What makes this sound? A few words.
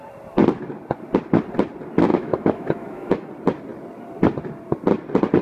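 fireworks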